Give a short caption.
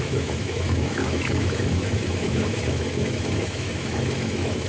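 A bathtub filling from a running tap: water pours steadily into the tub.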